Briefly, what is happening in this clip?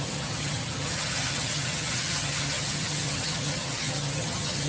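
Vegetables stir-frying in a steel wok over a gas flame.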